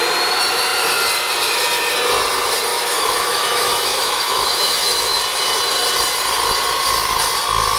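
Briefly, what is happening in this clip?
Evolution S355MCS 14-inch metal-cutting chop saw spinning up with a rising whine.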